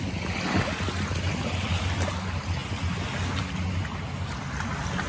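Small waves lapping and splashing against a boat's hull in shallow water, with wind on the microphone and a low steady hum underneath.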